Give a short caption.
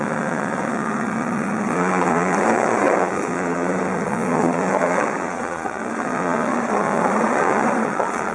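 1988 Suzuki Samurai's four-cylinder engine working at low revs while rock crawling.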